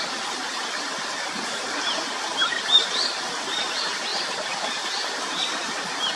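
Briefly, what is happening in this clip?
Small birds chirping, many short high chirps scattered throughout, over a steady hiss of outdoor background noise.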